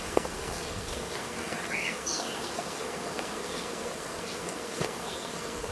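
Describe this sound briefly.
Honeybees at an opened top bar hive, a faint steady buzzing hum, with a few light knocks of wooden top bars being shifted by hand.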